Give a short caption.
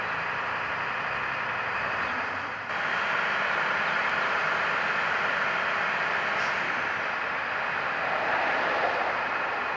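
Steady drone of running diesel engines from heavy equipment.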